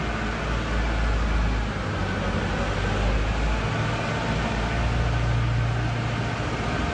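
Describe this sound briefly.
Kubota L5018 tractor's diesel engine running steadily as the tractor drives slowly with a rotary tiller mounted.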